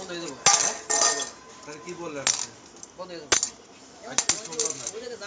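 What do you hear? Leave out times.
Small steel diesel fuel injector parts (springs, washers, nozzle pieces) being handled and set down on a steel workbench.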